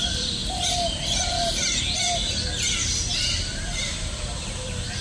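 Several birds chirping and calling in short, overlapping notes at different pitches, over a steady low background rumble.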